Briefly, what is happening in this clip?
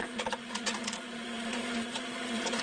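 Irregular clinks, knocks and scrapes of machined metal motor parts, an impeller disc and a base plate, being handled and fitted together by hand on a plywood board.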